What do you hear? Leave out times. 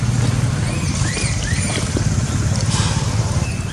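Low, steady engine hum that slowly fades.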